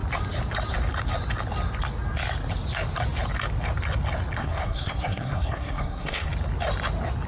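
Giant panda chewing a bamboo shoot: irregular crisp crunches and wet mouth clicks, several a second, over a steady low rumble.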